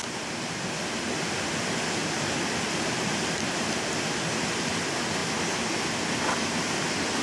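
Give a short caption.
Steady, even rushing background noise of the forest.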